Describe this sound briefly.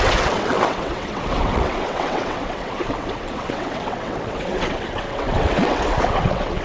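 Small lake waves lapping and washing over the rocks at the shoreline, with wind noise on the microphone.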